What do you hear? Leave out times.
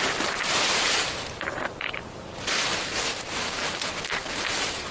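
Clear plastic bag and crumpled material being handled.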